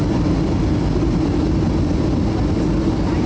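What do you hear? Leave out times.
Steady cabin noise inside a Boeing 757-200 on approach to landing: the low drone of the jet engines and the rush of air over the fuselage, even and unbroken, with a faint steady whine on top.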